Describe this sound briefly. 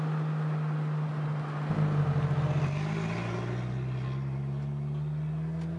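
Engine of a turbocharged Maruti Suzuki Esteem heard from inside the cabin while driving at speed, its revs climbing slowly and steadily.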